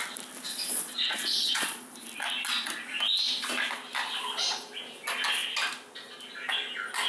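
Budgerigars warbling and chattering: a rapid stream of clicks, chirps and squeaks.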